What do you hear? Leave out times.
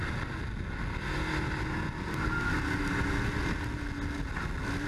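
Dirt track race car engine running hard, heard from on board the car. It is loud and continuous, its pitch rising and falling over and over as the driver gets on and off the throttle, over a steady low rumble.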